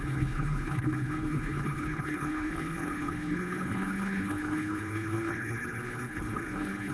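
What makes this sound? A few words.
car engine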